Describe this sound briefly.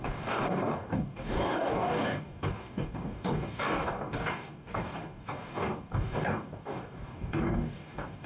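Broom sweeping a wooden plank floor: irregular scratchy swishes of the bristles.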